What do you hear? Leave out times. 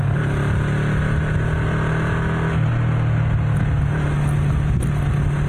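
Ducati Scrambler's air-cooled L-twin engine through a Termignoni full-system exhaust, running loud and steady at motorway cruising speed, its pitch rising and dipping a little several times with the throttle.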